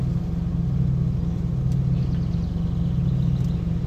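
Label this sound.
drone hum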